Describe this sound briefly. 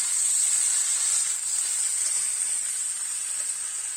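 Chopped flat beans and other vegetables sizzling in oil in an open aluminium karai over a wood fire.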